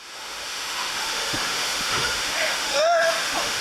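Steady rushing hiss of a roller coaster loading station, fading in from silence, with faint voices and a short, loud voice call about three seconds in.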